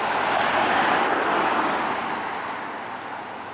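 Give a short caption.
Pierce fire engine responding with its siren on.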